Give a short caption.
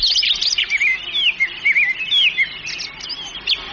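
Birds singing: a fast run of chirps and slurred, bending whistles.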